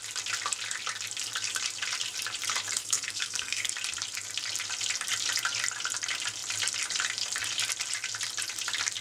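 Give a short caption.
Battered tempura deep-frying in a pot of hot oil: a steady, dense sizzle and crackle of bubbling oil.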